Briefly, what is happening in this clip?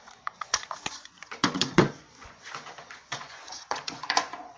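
Things being moved about on a wooden desk.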